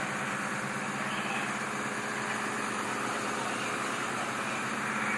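Fire truck's diesel engine running steadily at a fast idle while it drives the hydraulics of its aerial ladder platform.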